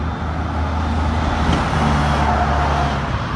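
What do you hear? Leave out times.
Road vehicle driving past close by.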